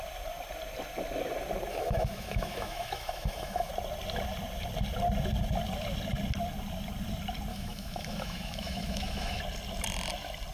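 Muffled underwater ambience of a submerged camera in moving spring water, a steady low wash broken by several dull low thumps. Just before the end, splashing as the camera breaks the surface.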